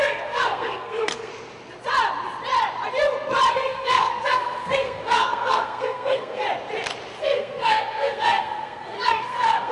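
A cheerleading squad shouting a chant together, broken by sharp hits in time with it, over arena crowd noise. The shouting dips briefly about one and a half seconds in, then comes back loud.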